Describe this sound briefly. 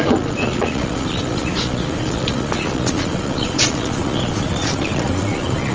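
Scattered metal clanks and knocks from hand tools and suspension parts being handled, over a steady background.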